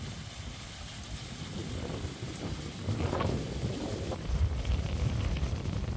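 Wind buffeting the microphone, a low rumble that rises and falls in gusts, with a short brighter rush of noise a little past the middle.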